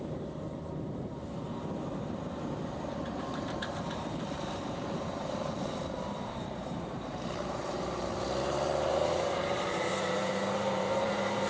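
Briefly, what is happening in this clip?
Tractor diesel engine running under load as it pulls a two-axle Kaweco vacuum slurry tanker with its injector across a field.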